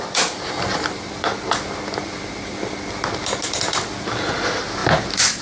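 Click-type torque wrench being worked on a bolt of a chrome Harley-Davidson rear brake caliper: scattered sharp metallic clicks, with a quick run of ratchet clicks about three seconds in.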